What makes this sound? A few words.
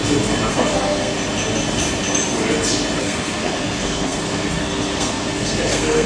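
room noise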